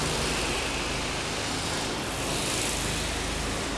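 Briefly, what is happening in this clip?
Go-kart engines running on an indoor track in a large, echoing hall, blending into a steady din that swells a few times as karts pass closer.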